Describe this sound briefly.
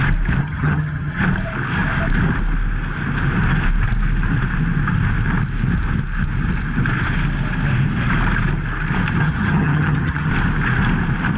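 Water rushing and splashing along a stand-up paddleboard as it rides a breaking wave, heard at a camera on the board's nose, with wind buffeting the microphone. A loud, steady rush broken by frequent small splashes and knocks.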